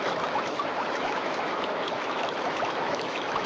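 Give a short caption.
Steady sound of a running stream, water flowing and trickling without a break.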